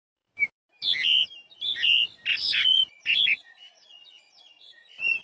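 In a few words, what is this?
starling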